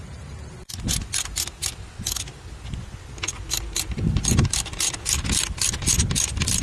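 Socket ratchet wrench clicking in short strokes as the bolts on a hand tractor's gearbox cover are tightened. The clicks begin about half a second in and come faster and louder in the second half.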